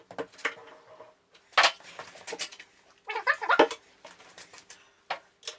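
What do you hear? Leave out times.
Irregular metal clinks and knocks of hand tools and machine handles on a metal shaper's table and tool head during setup, several ringing briefly.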